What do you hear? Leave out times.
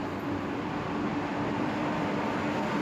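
A large vehicle's engine running steadily close by: a loud, even rumble with a low drone.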